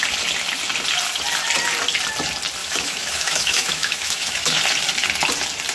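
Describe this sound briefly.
Besan-battered small fish pakoras deep-frying in hot oil in a kadhai.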